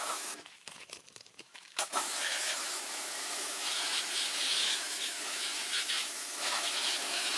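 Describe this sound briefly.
Pressure washer jet spraying water onto the van's body panels, blasting off the snow foam and dirt, a loud steady hiss. It runs in two long sprays.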